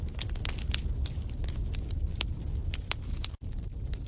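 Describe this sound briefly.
Log fire crackling in a fireplace: many irregular sharp pops and snaps over a steady low rumble.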